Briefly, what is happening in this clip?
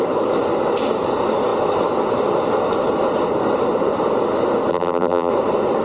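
R68 subway car running on the rails, heard from inside the car.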